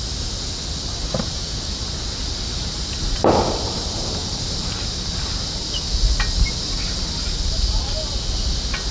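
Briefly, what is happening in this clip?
Steady high-pitched insect drone.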